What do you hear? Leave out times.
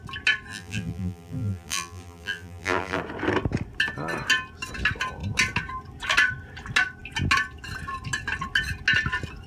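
A spoon stirring water in a glass Big Mouth Bubbler fermenter, clinking and knocking against the glass walls over and over at an uneven pace, the glass ringing briefly after each tap.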